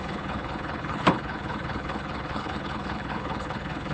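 Six-wheeler mini dump truck engine idling steadily once warmed up, heard from the cab. A single sharp click about a second in.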